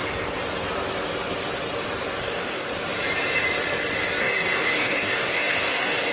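Vacuum homogenizing mixer machinery running: a steady mechanical hum with thin whining tones, and a higher whine joining about two and a half seconds in.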